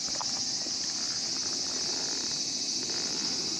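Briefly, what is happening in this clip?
Steady, high-pitched buzzing chorus of insects.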